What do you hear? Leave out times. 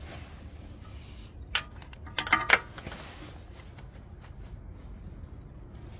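Hand-handling noises of a motorcycle oil pump being fitted against the engine's crankcase: scattered light metal clicks, taps and scrapes.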